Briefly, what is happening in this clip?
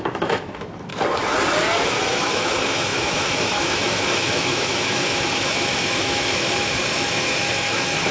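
Electric screwdriver backing out the screws of a vacuum cleaner's bottom cover.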